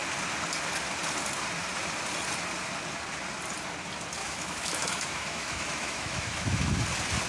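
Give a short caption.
Water pouring and splashing over a smartphone, a steady rushing hiss.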